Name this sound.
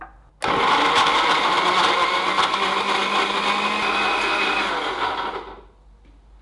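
blender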